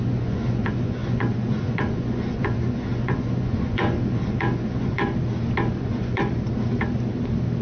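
Bottle clamp's screw knob being turned by hand to close the clamp on a bottle, giving a steady series of sharp clicks, about one every half-second, the loudest about four seconds in.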